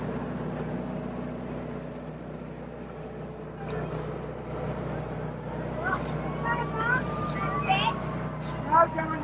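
A steady low motor hum in the background, with faint voices of people further off becoming more noticeable from about five and a half seconds in.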